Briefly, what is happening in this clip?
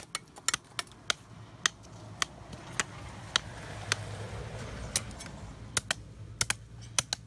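Steel meat cleaver chopping and shaving a forked wooden branch.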